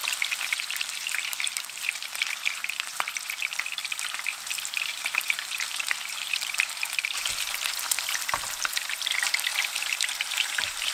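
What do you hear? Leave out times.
Meatballs sizzling and crackling as they fry in oil in a frying pan, with a few soft knocks as a wooden spatula turns them.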